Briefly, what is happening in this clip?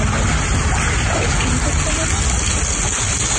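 Water from a garden hose spraying onto an elephant's hide and into its bathing pool, a steady splashing patter.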